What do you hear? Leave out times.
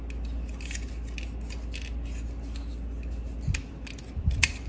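Plastic parts of a Transformers Megatron action figure clicking, snapping and scraping as they are handled and folded from robot mode into jet mode.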